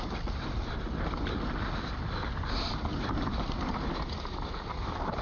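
Wind rushing over the microphone as a downhill mountain bike descends fast, with its tyres running over dirt and rocks and the bike clattering in many quick small knocks.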